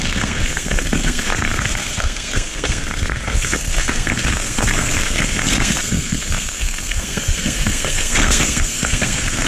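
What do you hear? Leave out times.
Mountain bike riding fast down a dirt and gravel trail: tyres and frame clattering and crackling over the rough ground, with wind rushing over the body-worn camera's microphone.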